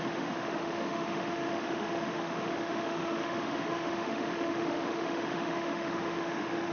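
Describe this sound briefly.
Steady, loud drone of an engine running at constant speed, with a constant hum, typical of fire apparatus working at a fire.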